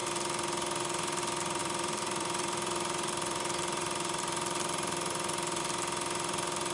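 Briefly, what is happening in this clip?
Steady, unchanging machine hum with a constant hiss, the running noise of a film projector during the transfer of silent regular 8 mm film.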